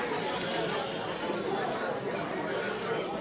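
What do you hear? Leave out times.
Several people talking at once in overlapping chatter, with no single voice standing out.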